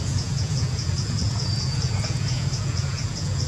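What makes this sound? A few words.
insect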